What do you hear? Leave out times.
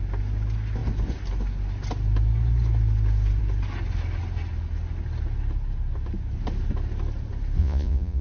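Off-road 4WD vehicle crawling slowly over a rough, rutted forest track, heard from inside the cabin: a steady low engine and drivetrain rumble with scattered knocks and rattles as the vehicle lurches over the ruts.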